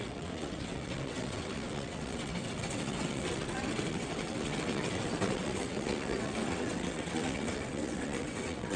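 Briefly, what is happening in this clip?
Steady low rumbling street noise with indistinct voices in the background.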